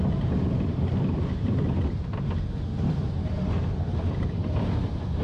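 Powered junior coaster train running along its track, its wheels and cars rumbling and rattling steadily. There are a few sharp clacks about two seconds in and again near the end.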